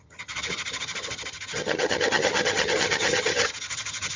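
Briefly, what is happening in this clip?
Sandpaper rubbed by hand along the edges of an old weathered wooden frame: quick back-and-forth scraping strokes, broken by a few short pauses.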